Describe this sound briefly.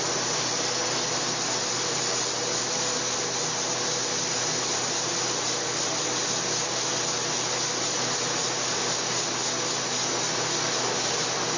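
Sandblaster nozzle blasting abrasive grit onto a glass panel inside a blast cabinet: a steady, unbroken hiss of air and grit with a low hum beneath. The blast is etching a frosted finish into the glass wherever the dried liquid resist does not cover it.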